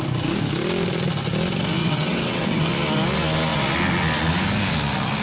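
Trail motorcycle engines revving hard at a drag-race start line, loud, the pitch sweeping up and down over and over as the throttles are blipped and held.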